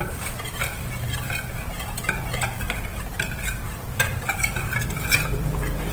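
Wire whisk beating a flour-and-egg batter in a plastic bowl: faint, irregular clicks and scrapes of the wires against the bowl.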